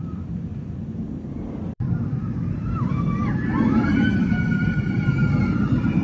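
Intamin stand-up roller coaster train rumbling along its steel track, with its riders screaming from about two and a half seconds in as it passes through the loop. The sound cuts out for an instant about one and a half seconds in.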